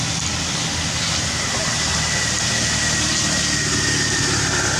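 A steady low motor hum, with a faint thin high tone that drifts slightly lower through it.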